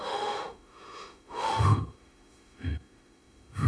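A woman breathing hard from the effort of pressing dumbbells overhead. There are three breaths: a long breathy exhale, a louder one with a little voice in it about one and a half seconds in, and a short one near the end.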